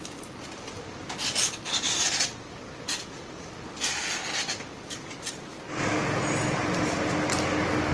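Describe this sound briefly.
Short scratching strokes of a marker pen on polystyrene foam.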